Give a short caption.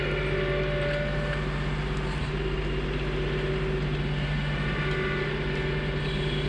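John Deere 2032R compact tractor's three-cylinder diesel engine running steadily, with a higher whine that starts and stops several times.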